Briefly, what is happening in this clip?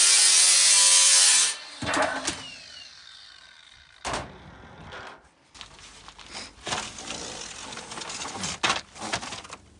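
Power saw cutting through the sheet-steel roof of a GMC Savana van to open the hole for a roof vent fan, its motor whine wavering in pitch over a hiss of cutting noise.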